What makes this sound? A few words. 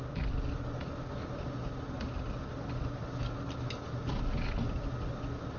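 lightstick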